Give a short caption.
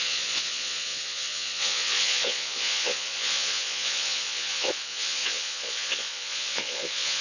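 Onions, tomatoes and freshly added ginger-garlic paste frying in hot oil in a blackened wok (kadai).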